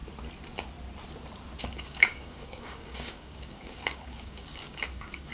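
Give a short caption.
A person chewing mouthfuls of fried rice close to the microphone, with many short, sharp wet mouth clicks.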